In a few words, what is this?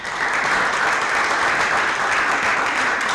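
applause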